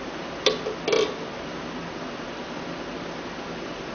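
Handling noise from two wooden Kamaka ukuleles being shifted in the hands: a sharp click about two-thirds of a second in, then a short knock about half a second later, over a steady low hiss.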